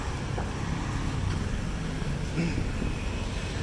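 Street traffic passing, a steady low rumble of vehicle engines and tyres.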